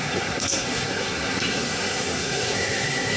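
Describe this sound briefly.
A salt shaker shaken in a few short, sharp rattles over a frying pan, over a steady low hum.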